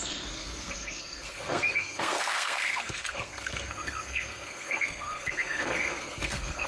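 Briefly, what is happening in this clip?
Tropical forest ambience: scattered bird chirps and calls over a steady high tone.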